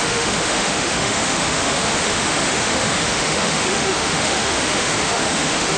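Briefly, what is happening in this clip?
Steady rush of the Manavgat River pouring over the wide, low Manavgat Waterfall.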